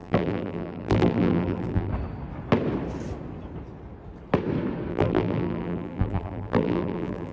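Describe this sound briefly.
Fireworks display with aerial shells bursting in quick succession.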